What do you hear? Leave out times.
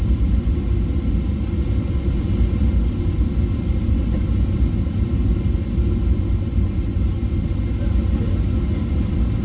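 Cabin noise of a Boeing 777-300ER landing: a steady low rumble of engines and rushing air through final approach and onto the runway.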